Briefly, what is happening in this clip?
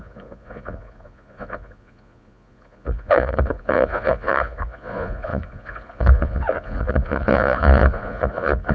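Kayak paddle strokes.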